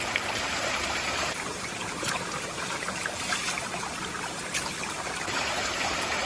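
Shallow mountain stream running and trickling over rocks close to the microphone, a steady rush of water, with a few brief splashes.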